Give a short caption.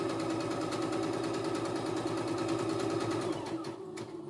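CNY E960 computerized sewing machine stitching a buttonhole.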